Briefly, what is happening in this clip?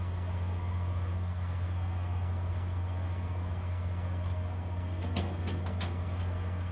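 Steady low drone of a ship's running machinery, unchanging in pitch and level.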